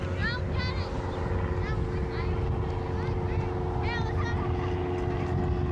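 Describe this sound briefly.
A propeller aircraft droning overhead, its engine note sliding slowly down in pitch as it passes. Children's calls come and go over it.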